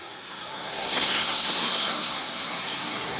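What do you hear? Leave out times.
A motor vehicle passing close by on the road.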